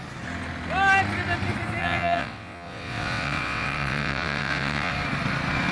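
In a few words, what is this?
motorcycle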